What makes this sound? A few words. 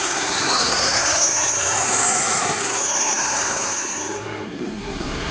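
vehicle engine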